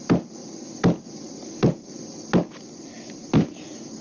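Hammer striking a box again and again: six sharp blows, about three-quarters of a second apart.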